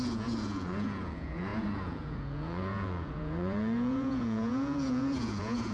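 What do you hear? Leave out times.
2021 Ski-Doo turbo snowmobile's two-stroke engine revving up and down over and over as the rider works the throttle through deep powder.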